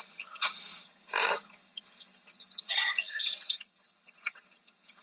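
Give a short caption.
Chewing food close to the microphone, with a knife and fork clicking and clinking against a glass bowl now and then.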